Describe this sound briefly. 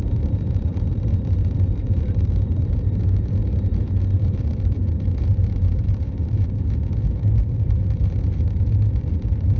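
Steady, loud, low rumble of an airliner cabin, jet engine and airflow noise heard from inside the plane.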